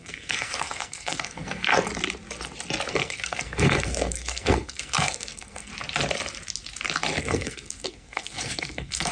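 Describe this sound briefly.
Hand kneading and stirring thick acrylic texture paste in a plastic bucket: a faint, irregular run of soft mixing sounds.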